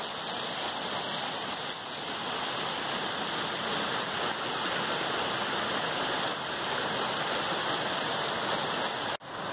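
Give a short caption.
Rushing water of a waterfall and its stream running over rocks, carrying a really high volume of water.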